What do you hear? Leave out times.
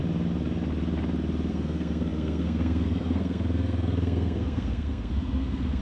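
Kawasaki Ninja 400's parallel-twin engine under way.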